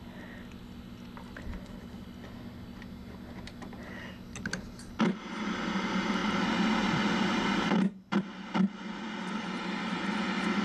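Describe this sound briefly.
A vintage tube television's loudspeaker hissing with static: an untuned set with no antenna, its screen full of snow. The set first gives only a low, steady hum.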